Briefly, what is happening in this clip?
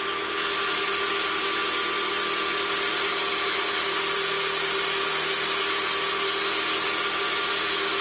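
Vevor 14-inch electric cut-off saw running under load, its blade grinding steadily down through a steel bolt: a steady whine over a grinding hiss.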